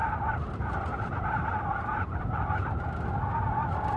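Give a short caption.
Blizzard wind howling steadily: a low rumble of gusts under a wavering whistle in two pitches.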